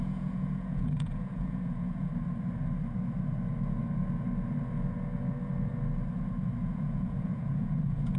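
In-cabin engine and road noise of a 2011 BMW M3's V8 under way on a race track, a steady low drone.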